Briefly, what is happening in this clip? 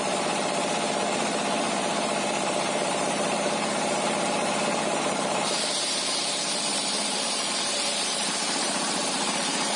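A homemade table circular saw driven by a single-cylinder diesel (dompeng) engine, running steadily throughout.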